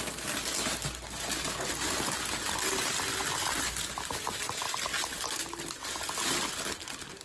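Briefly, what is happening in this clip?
Clear cellophane wrap around an Easter basket crinkling and crackling in irregular bursts as it is handled and pulled open.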